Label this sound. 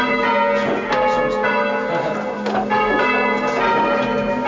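church bell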